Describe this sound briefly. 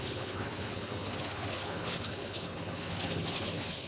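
High-pressure water jet hissing and spattering against a tractor's body and rear tyre. A motor drones steadily underneath, and the hiss swells several times as the jet moves across the surfaces.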